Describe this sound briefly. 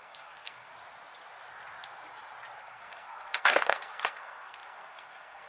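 Log fire crackling: scattered sharp pops.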